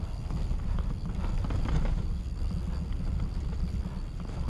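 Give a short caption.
Yeti SB6 mountain bike riding down a dirt singletrack: wind buffeting the camera microphone with a heavy low rumble, tyres on dirt, and the chain and frame rattling and knocking over bumps.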